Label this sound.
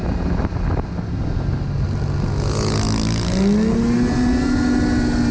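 snowmobile engine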